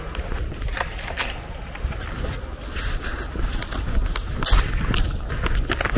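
Footsteps of a person walking on a dirt road, irregular steps and scuffs over light outdoor background noise. A little after the middle there is one much louder sharp knock.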